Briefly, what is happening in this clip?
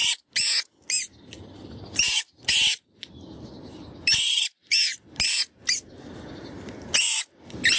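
Rodent distress call, the FoxPro "Vermin Pest Control" recording used to lure foxes.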